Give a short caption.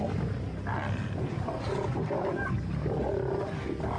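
Several lions growling together as they fight over and tear at a zebra kill.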